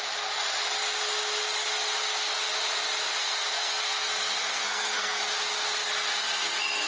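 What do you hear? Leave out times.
Circular saw mounted on a CNC router gantry, its motor running loud with a steady whine as the blade cuts through a white board.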